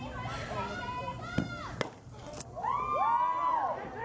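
A softball bat strikes the ball about two seconds in, a sharp crack with a brief high ring. Spectators' voices run throughout, and one long loud shout of cheering follows the hit.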